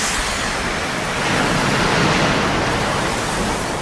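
Ocean surf breaking and washing onto a beach: a steady rushing wash that swells about halfway through.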